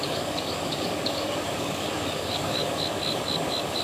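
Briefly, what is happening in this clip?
Stream water running steadily, a constant rushing.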